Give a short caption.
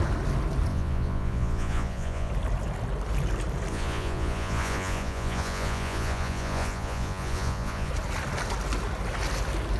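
Wind buffeting the microphone with a steady, gusty low rumble, over the wash of choppy open water.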